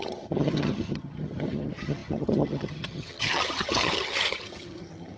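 A smallmouth bass splashing and thrashing at the water's surface beside the boat. The splashing is loudest in a burst near the middle, then dies down.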